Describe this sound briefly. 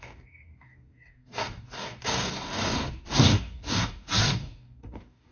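Ryobi cordless impact driver driving a self-tapping screw through a metal hose clamp into pegboard.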